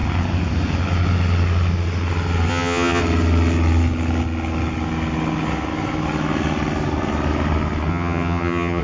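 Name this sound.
light aircraft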